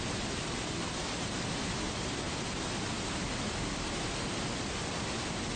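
Waterfall pouring over rocks into a pool: a steady, even rush of water.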